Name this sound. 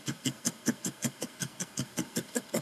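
felting needle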